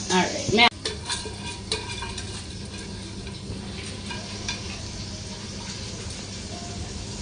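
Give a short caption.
Washed rice being tipped from a metal pot into a pot of boiling coconut-milk liquid.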